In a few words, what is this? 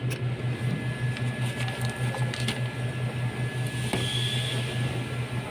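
socket wrench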